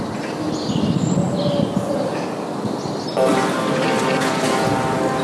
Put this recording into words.
I record a sound under this bridge which is the place where I will instal my new project about white noise.